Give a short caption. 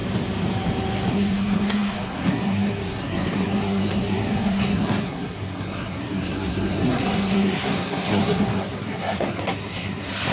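Mercedes-Benz Econic refuse lorry with a Geesink rear-loader body running with a steady hum as its hydraulic lift tips an 1100-litre wheeled bin into the hopper.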